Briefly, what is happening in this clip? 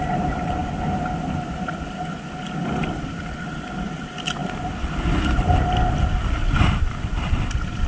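Steady motor hum of a distant boat over wind rumbling on the microphone.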